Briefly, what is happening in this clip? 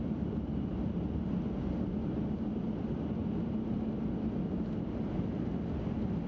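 Kyushu Shinkansen 800 series train running at speed through a tunnel, heard inside the passenger cabin: a loud, steady, unchanging rumble.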